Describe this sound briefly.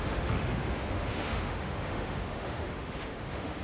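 Ocean surf washing continuously onto the shore.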